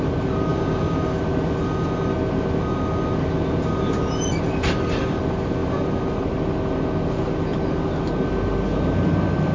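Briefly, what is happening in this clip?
Interior ride noise of a 2002 Blue Bird CS 40-ft transit bus: a steady rumble from its Cummins ISC six-cylinder diesel and drivetrain, with a steady whine over it, heard inside the passenger cabin.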